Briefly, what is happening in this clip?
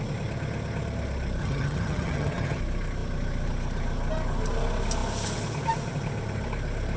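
Truck engine running steadily at low revs.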